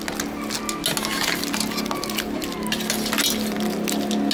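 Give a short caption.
Spatula clattering and scraping against a stainless-steel pot while crab, shrimp and corn are stirred through a sauce over the heat, with a steady sizzle underneath.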